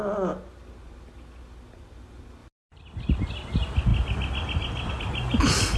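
A sleeping pug gives one wavering, pitched moan lasting about a second. After a short dropout, the sound changes to a fast, steady run of high chirps over low rumbling noise, with a brief loud rush of noise near the end.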